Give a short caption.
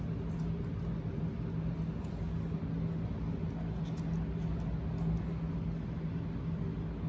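Steady low hum with a constant tone, over which faint small clicks come and go, of the kind made by small mouths chewing soft fruit.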